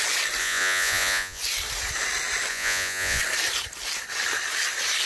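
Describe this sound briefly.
Magnesium concrete floats, hand-held and on a long pole, scraping and swishing across the wet surface of a firming concrete slab, working out the bull float lines before stamping. The scraping goes on steadily with uneven strokes.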